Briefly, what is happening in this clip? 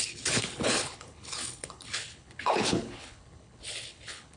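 Hands handling small craft containers: a silicone zip pouch and a pineapple-shaped plastic pot being opened and turned over, making short scattered rustles, scrapes and clicks with pauses between.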